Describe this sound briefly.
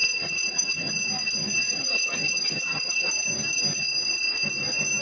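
Brass hand bell (ghanta) rung continuously during aarti worship, a steady high ringing over a busy background din.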